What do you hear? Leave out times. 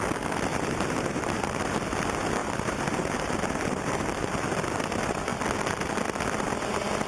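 DJI Phantom quadcopter's electric motors and propellers buzzing, heard close up on board, over heavy wind rush. The pitch of the buzz shifts as the drone manoeuvres.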